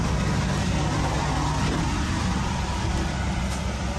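Cleanroom air shower running: a steady rush of blown air over a constant low fan hum.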